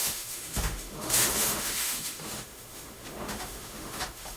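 Plastic shrink wrap crinkling as it is pulled off a cardboard trading-card box, with the box handled by gloved hands and a soft thump about a second in.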